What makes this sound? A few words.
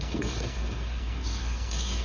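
hand tools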